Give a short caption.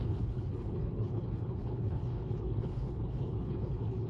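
Steady low rumble of a car driving at highway speed: engine, tyre and road noise, with a few faint ticks now and then.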